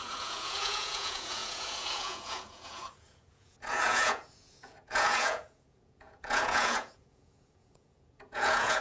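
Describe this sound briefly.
Steel file rasping on the teeth of a hand saw being sharpened.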